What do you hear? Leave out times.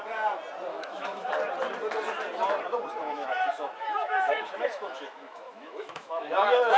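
Scattered shouts and chatter of footballers and spectators around the pitch, mostly distant and unclear.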